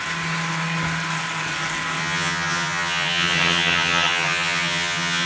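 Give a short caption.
Model train locomotive running along the track at about half speed: a steady electric motor hum with gear and wheel whir.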